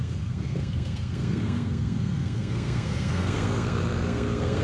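Several motorcycle engines running together at a race start, their pitch rising from about three seconds in as the bikes accelerate away.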